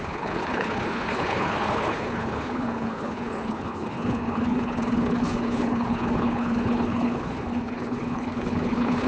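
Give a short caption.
Scania N230UD East Lancs Olympus double-decker bus under way, heard from inside the lower deck.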